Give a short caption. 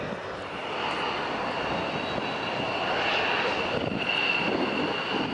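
Military jet engines at taxi power, from a Boeing C-17 Globemaster III and an F-15 Eagle: a steady rumble and hiss.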